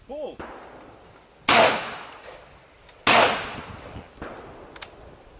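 Two shotgun shots about a second and a half apart, fired at a pair of clay targets, each with a short echoing tail. A few faint clicks follow near the end.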